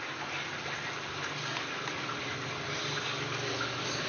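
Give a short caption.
Broth bubbling in a large wok.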